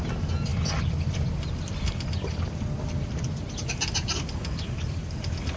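A young goat kid mouthing and chewing a feeding bottle's rubber nipple, making faint scattered mouth sounds. It is not yet latched on and sucking. Under it runs a steady low rumble of wind on the microphone.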